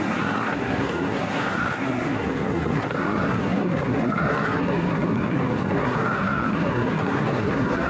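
Several vintage racing motorcycle engines running and being blipped together, fading in at the start and then holding a steady, loud level.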